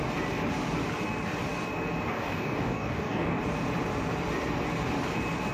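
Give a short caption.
Automatic kitchen towel packing machine running: a loud, steady mechanical noise with a thin, steady high whine over it.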